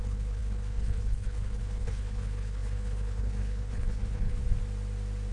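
Steady low hum with a few soft low thumps: one at the start, a cluster about a second in, and another around four seconds in.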